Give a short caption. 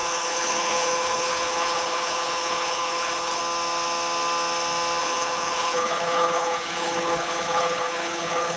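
CNC router spindle running steadily as it cuts wet stone, a loud machine sound with several steady tones.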